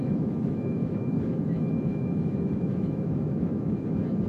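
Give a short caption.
Airbus A320's jet engines heard from inside the passenger cabin as the aircraft rolls along the runway: a steady deep rumble with a faint, level high whine.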